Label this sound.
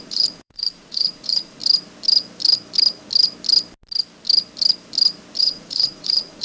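insect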